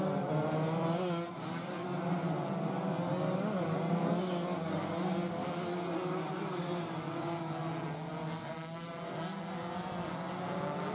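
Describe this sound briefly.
Several two-stroke 125 cc underbone racing motorcycles revving hard, their engine notes overlapping as they rise and fall through acceleration and passes.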